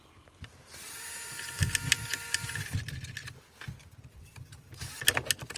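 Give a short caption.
Scattered clicks and knocks of parts being handled.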